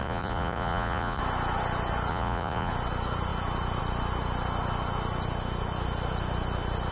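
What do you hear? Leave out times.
Evening chorus of crickets, a steady high evenly pulsing trill.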